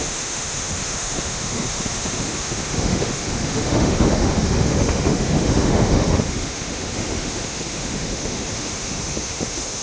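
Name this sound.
river weir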